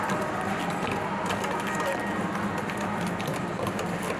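A utensil stirring and scraping a thick spice paste in a plastic tub, small irregular clicks and scrapes, over a steady low hum.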